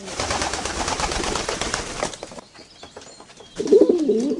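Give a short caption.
A flock of feral pigeons cooing in low warbling bursts.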